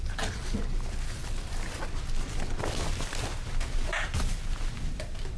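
Rustling and crinkling of a soundbar's packing wrap as it is unrolled and pulled off, with light handling knocks; the sharpest rustles come about two and a half and four seconds in.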